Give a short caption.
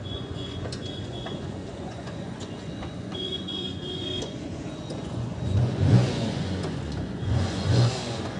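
Road traffic.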